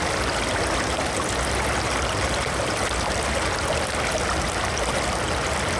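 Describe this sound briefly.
Running water flowing steadily, an even rushing and bubbling with no pauses or changes.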